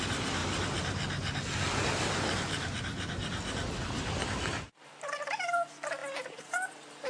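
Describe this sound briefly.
Bulldog panting with its tongue out, over a steady rushing of wind and sea.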